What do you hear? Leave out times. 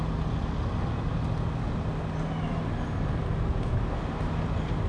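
Street ambience.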